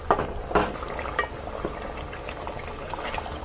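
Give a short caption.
Chicken pieces frying in hot oil in a metal pot on high flame, a steady sizzle and bubbling, while a spatula scrapes and knocks against the pot every so often as the pieces are stirred. This is the high-heat browning (bhuna) of the chicken before the masala goes in.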